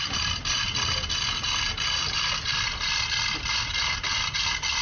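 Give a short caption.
Hand chain hoist being hauled to lift a wooden rudder.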